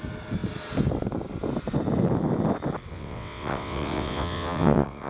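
Twin electric motors and propellers of a home-built RC plane running in flight, with a steady high-pitched whine over an uneven low rumble.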